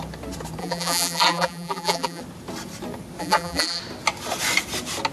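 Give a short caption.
Hard plastic trim scraping and clicking as a screwdriver pries at the clips of a BMW E90 center dash vent.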